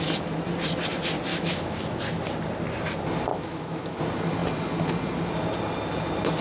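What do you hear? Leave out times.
Soft taps and rubbing of gloved hands rounding pieces of pretzel dough on a plastic work table, over a steady low hum.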